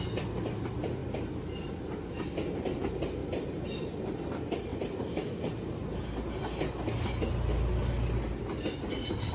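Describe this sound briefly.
Class 201 'Hastings' diesel-electric multiple unit passing through the station.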